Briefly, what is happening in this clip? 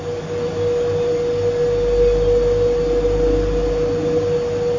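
A faint, steady pure tone held at one pitch over light background hiss.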